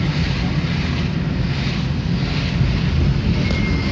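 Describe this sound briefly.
Road and engine noise heard inside a moving car: a steady low rumble.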